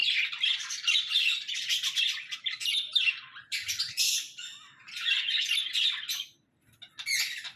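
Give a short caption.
A flock of budgerigars chattering.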